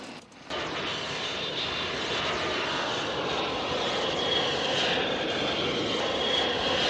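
Boeing 727 jet in flight, its Pratt & Whitney JT8D turbofan engines running: a steady rushing jet noise with a high whine on top, cutting in suddenly about half a second in and growing slightly louder.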